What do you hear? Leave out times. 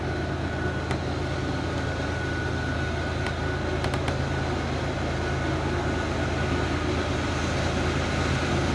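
Diesel locomotives of an approaching freight train, a steady low engine drone that grows gradually louder as the train nears.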